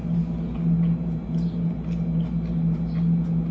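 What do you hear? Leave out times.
Thick sauce being poured from a glass bottle onto a toasted tortilla: soft squishing with scattered small clicks as the bottle is handled. A steady low hum runs underneath.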